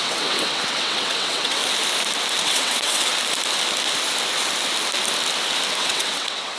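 Meat skewers sizzling on a wire grill over campfire coals: a faint, steady hiss with scattered sharp crackles from the fire, one louder crack about two and a half seconds in.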